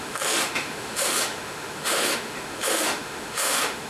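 Five short, airy breath sounds, about one every three-quarters of a second, from a taster holding and working a mouthful of red wine.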